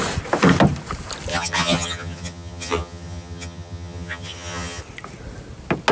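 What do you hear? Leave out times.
A big hooked catfish thrashing at the water's surface, splashing in a series of short, irregular bursts.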